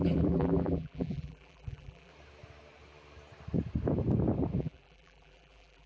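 Two loud bursts of rumbling, rustling noise on the microphone, one in the first second and a longer one from nearly four seconds in to about five, typical of handling or rubbing against the recording device's microphone; faint steady hum between them.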